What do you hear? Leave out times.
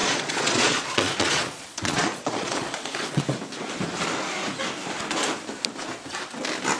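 Footsteps and rustling handling noise while walking through rooms, with many scattered soft knocks.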